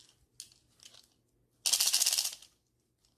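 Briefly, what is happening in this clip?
Printed plastic wrapper being torn and peeled off a Zuru 5 Surprise capsule ball by hands in rubber gloves.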